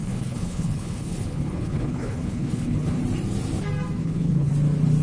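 Road traffic: a motor vehicle's engine running close by, growing louder toward the end, with a short horn toot about three and a half seconds in.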